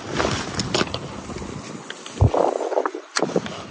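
Spinning rod and reel handled after a cast. A sharp click about three seconds in, typical of the reel's bail arm being snapped shut, comes shortly after a low thump, over faint outdoor noise.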